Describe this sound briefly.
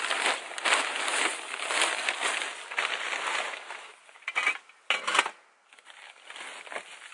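Camping gear being handled at a plastic sled on snow: bags and tent fabric rustle and crinkle and the snow crunches.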